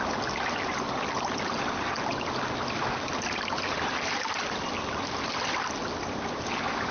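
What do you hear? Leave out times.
Small lake waves lapping and splashing at the shore.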